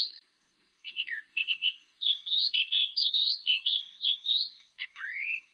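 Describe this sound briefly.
Kon Ka Kinh laughingthrush (chestnut-eared laughingthrush) calling: a run of short, varied whistled chirps and quick up-and-down phrases with brief pauses.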